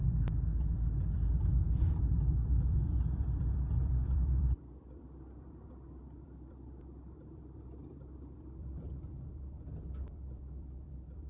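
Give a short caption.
Road noise inside a moving car: a steady low rumble of tyres and engine.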